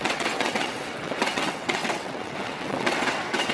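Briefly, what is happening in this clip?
Loaded container wagons rolling past with a rapid clickety-clack of wheels over rail joints.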